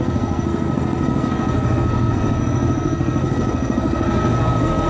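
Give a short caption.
Steady helicopter engine and rotor noise, with a constant whine over a low rumble.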